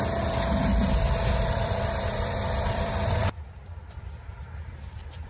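An engine running steadily with a low hum. The sound drops away abruptly about three and a half seconds in, leaving a quieter low hum with a few faint clicks.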